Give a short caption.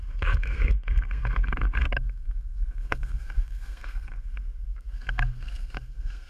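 Wind buffeting a helmet camera's microphone during a snowboard run, with the board scraping and chattering over the snow.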